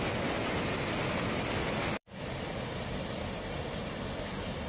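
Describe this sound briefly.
A river in heavy flood, its fast, turbulent water rushing past a concrete embankment: a loud, steady rush.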